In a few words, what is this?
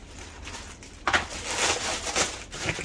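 plastic bag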